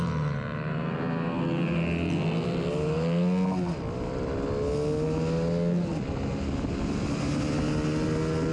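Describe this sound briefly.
Honda CBR125R's single-cylinder four-stroke engine running at high revs on track, heard on board. Its pitch climbs and drops back several times as the rider shifts gear and rolls off the throttle.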